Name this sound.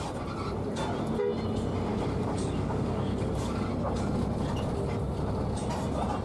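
vehicle horn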